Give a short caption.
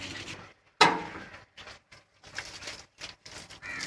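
Water from a hand-held garden hose hissing and spattering steadily onto a tractor's engine and metal bodywork.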